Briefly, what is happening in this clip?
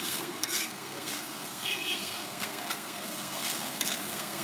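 Egg frying and sizzling in a hot pan while a metal spatula scrapes and clacks against it in quick, irregular strokes.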